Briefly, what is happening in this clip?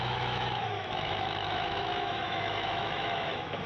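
Kubota tractor's diesel engine working under load as its front blade pushes a heap of brush and branches.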